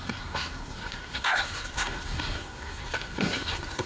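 Small Griffon Bruxellois dog giving a short bark about one and a half seconds in, amid scuffling and light knocks of paws and ball on dirt.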